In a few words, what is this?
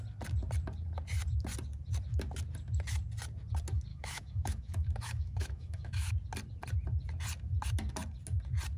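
scraping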